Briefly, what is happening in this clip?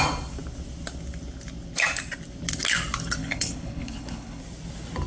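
Chopsticks clinking against a glass bowl while beating raw eggs.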